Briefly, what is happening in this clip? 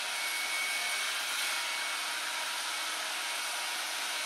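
Corded hot-air brush, a hair dryer with a round brush head, blowing air steadily as it is worked through hair.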